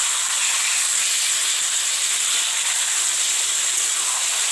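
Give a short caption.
Chopped taro greens and stems sizzling steadily in a hot pan with hilsa fish heads and spices, a continuous hiss.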